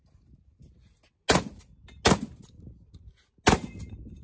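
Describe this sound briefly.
Five gunshots fired at an uneven pace, each with a short trailing echo.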